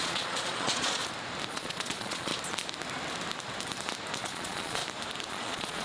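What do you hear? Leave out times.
Dry straw and grass burning, a dense, steady crackling made of many fast little pops.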